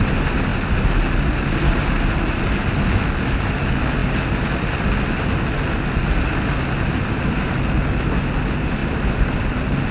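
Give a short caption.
Heavy thunderstorm rain and wind beating on a car driving at highway speed, heard from inside the cabin: a loud, steady rush of rain on the windshield and roof mixed with tyre noise on the wet road.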